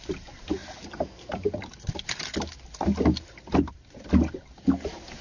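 Irregular knocks and thuds on a small fishing boat, coming faster from about two and a half seconds in.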